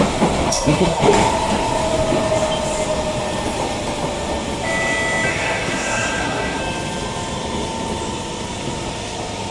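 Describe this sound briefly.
SMRT C151 train heard from inside the carriage as it runs, with a steady high motor whine over the rumble of the wheels. In the later part the whine falls in pitch and several tones sound together.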